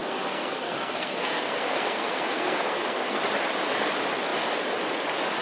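Steady rushing of sea waves at the shore, mixed with wind.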